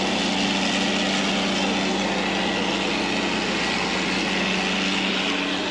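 John Deere self-propelled forage harvester running close alongside, chopping corn and blowing it from its spout into the truck: a loud, steady machine drone with a constant hum.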